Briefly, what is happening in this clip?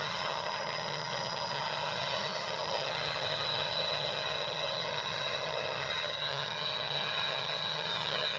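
KITT-style turbine sound unit running: a steady jet-engine whine with a high whistle that dips and wobbles in pitch, sweeps back up.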